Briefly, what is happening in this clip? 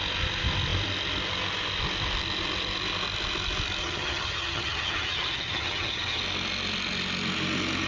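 Corded electric jigsaw cutting a curved profile through a wooden board, the motor running steadily with the blade rasping through the wood.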